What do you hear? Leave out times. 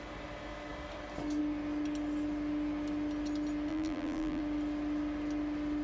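Hydraulic press's electric pump motor humming at a steady pitch.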